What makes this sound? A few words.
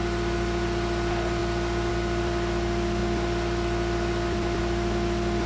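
hydraulic power unit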